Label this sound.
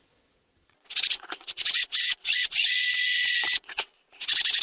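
cordless drill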